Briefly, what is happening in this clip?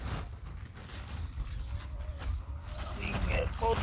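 Mostly faint outdoor quiet. Soft rustles come as vine cuttings and loose soil are handled.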